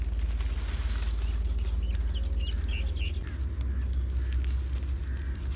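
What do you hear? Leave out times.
Puppies moving about on dry straw and stalks, with irregular crackling and rustling, over a steady low rumble.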